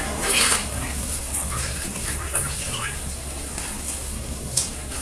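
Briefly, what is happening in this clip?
Liquid splashing and pouring: a cooled decoction of ginger, betel leaf and brotowali scooped from an aluminium pot and poured into the mouth of a plastic jerrycan, with small knocks of handling.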